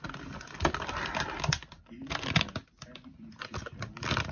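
Crinkly plastic snack packaging being handled, giving a busy run of sharp crackles and rustles.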